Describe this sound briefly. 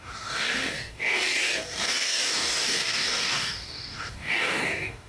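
A man breathing hard and hissing through clenched teeth, in a run of irregular breaths.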